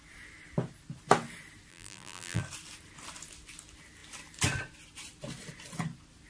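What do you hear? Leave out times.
Clicks and knocks of a hard plastic screw-top eyepiece case being opened and handled.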